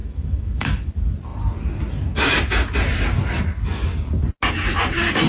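A dog panting in short breathy spells, with a single sharp click about half a second in and a louder breath near the end.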